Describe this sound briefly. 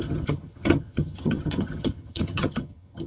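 Irregular clicks, knocks and rattles of a short-throw shifter assembly being handled and worked into the car's center console.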